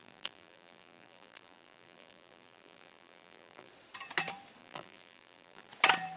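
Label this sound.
campfire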